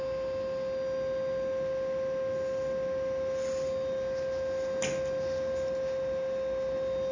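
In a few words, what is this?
tone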